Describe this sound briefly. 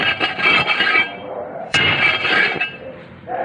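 Hand-operated steel paving-block mould being compacted.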